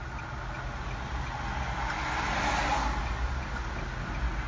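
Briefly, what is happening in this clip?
A parked car's turn-signal blinker clicking in a steady, even rhythm over a low steady rumble.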